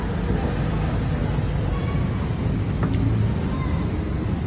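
Petrol station fuel dispenser running, pumping petrol through the nozzle into a motorcycle's fuel tank: a steady hum and rush, with one light click about three seconds in.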